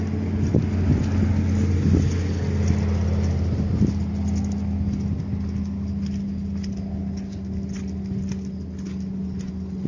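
A horse loping on a soft sand arena: muffled hoofbeats and light metallic jingling, over a steady low mechanical hum.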